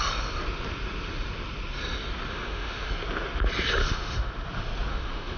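Steady low rumble of wind buffeting the microphone, with one sharp knock a little over halfway through.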